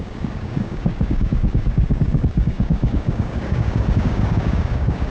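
Low, rumbling buffeting noise on the microphone, like wind on the mic, made of rapid irregular thumps that grow louder about half a second in.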